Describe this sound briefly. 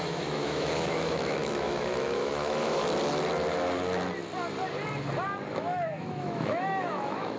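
Three speedway motorcycles racing, their engines running together and rising and falling in pitch as the riders accelerate and back off through the turns.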